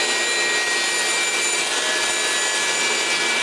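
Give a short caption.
Table saw running steadily while ripping a thin quarter-inch plywood sheet, a constant motor whine with cutting noise and no pauses.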